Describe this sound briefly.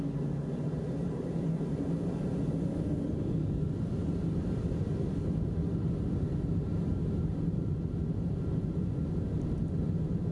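A Boeing 747-200's jet engines running at taxi power, heard inside the cabin as a steady low rumble.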